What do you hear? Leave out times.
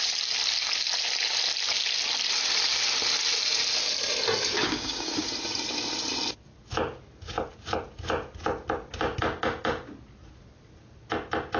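Fish, clams and cherry tomatoes steam-frying in white wine in a covered frying pan.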